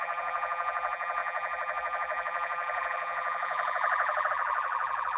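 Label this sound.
siren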